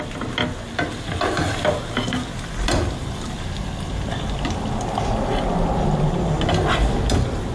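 A metal serving spoon clinking and scraping in a pot as creamy penne in a butter, cream and cheese sauce is scooped out onto a plate. Scattered sharp clinks, the loudest about two and a half seconds in, sound over a soft sizzle from the sauce, still hot from boiling.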